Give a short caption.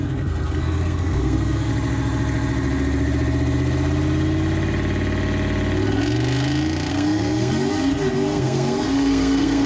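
LS V8-swapped Ford Ranger pickup doing a burnout, its rear tyres spinning to heat them before a drag launch.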